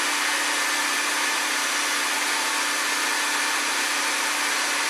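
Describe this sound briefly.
Electric meat grinder running steadily, a constant motor hum with whirring noise, as it minces chicken through a fine grinding plate.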